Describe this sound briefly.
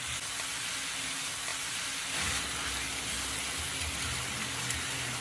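Marinated chicken pieces sizzling steadily on a hot oiled grilling pan.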